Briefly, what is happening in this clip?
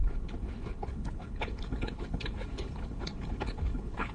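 Close-miked chewing of soft, sticky chapssaltteok (Korean glutinous rice cakes with red bean, cream cheese and chocolate cream fillings): a steady run of short sticky mouth clicks and smacks.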